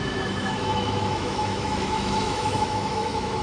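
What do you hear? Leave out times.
Shinkansen bullet train moving along the platform: a steady low hum and several high whines over running noise.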